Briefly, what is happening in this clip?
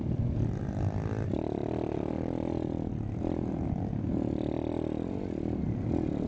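Apollo RFZ pit bike engine running under the rider, its pitch rising and falling as the throttle is opened and eased off.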